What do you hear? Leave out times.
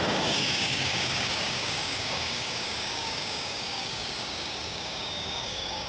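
Alcohol-burning super modified pulling tractor engine running with a loud turbocharger whine.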